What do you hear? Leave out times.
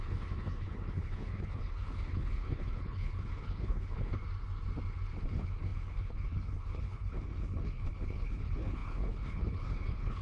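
Wind buffeting the microphone in a heavy, fluttering low rumble, with small waves splashing against the concrete breakwater blocks. A steady whine slowly rises in pitch underneath.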